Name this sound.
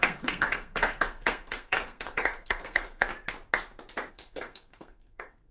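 applause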